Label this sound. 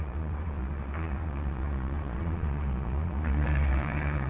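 construction machinery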